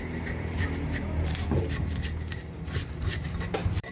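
Stone pestle grinding and crushing a spice paste of shallots, garlic, chillies and candlenuts on a stone cobek mortar: repeated stone-on-stone scraping strokes that stop shortly before the end.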